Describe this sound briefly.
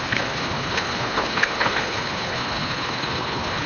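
Steady chorus of summer insects, high-pitched.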